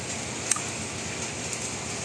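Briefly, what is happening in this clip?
Rain falling on a ship's wet steel deck, a steady hiss with scattered drop ticks, over the constant low hum of the ship's machinery.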